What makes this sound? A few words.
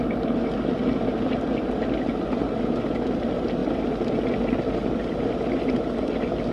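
boiling water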